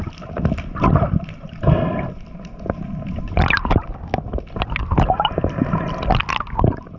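Underwater gurgling and bubbling, heard through a submerged camera, with frequent irregular clicks and knocks.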